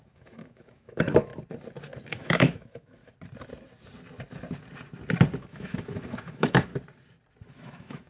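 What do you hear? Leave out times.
Cardboard shipping box being cut and torn open by hand.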